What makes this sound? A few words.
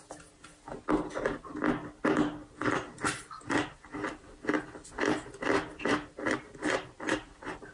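chewing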